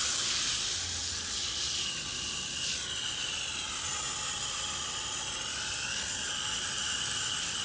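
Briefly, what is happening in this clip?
Garden hose spray nozzle hissing as water sprays onto the soil and leaves of a raised garden bed.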